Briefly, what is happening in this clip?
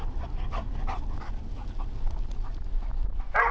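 Dogs panting in quick, regular breaths.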